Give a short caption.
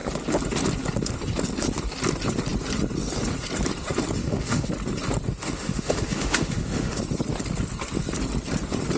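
Wind buffeting the microphone and a mountain bike rattling over a rough rock-and-dirt trail at speed, with frequent knocks as the wheels hit rocks.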